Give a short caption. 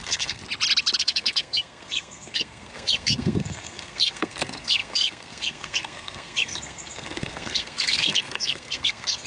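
A flock of small birds chirping and chattering, many short high calls overlapping in busy runs.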